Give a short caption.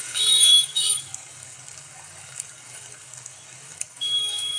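Batter-coated chicken pieces deep-frying in hot oil in an aluminium pot.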